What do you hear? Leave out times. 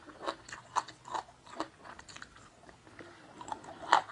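Close-miked eating sounds: a person chewing and crunching food.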